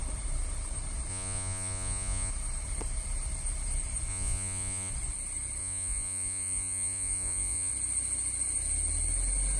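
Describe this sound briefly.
Steady, high-pitched drone of forest insects such as cicadas or crickets.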